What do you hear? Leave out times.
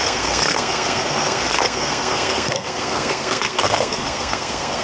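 Steady rain hiss on a corrugated metal roof.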